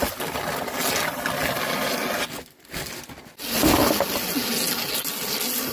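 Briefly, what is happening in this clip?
Running water splashing in a plastic basin holding pieces of meat, loud and steady.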